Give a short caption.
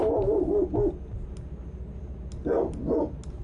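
A dog barking.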